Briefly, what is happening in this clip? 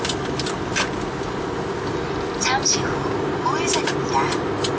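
Car cabin noise while driving: a steady low road and engine rumble.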